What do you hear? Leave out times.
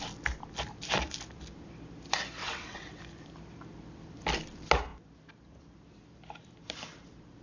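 Utensils knocking and scraping as coconut oil is scooped from a plastic jar and stirred through cooked rice in a rice cooker's inner pot: scattered short clicks and knocks, over a steady low hum.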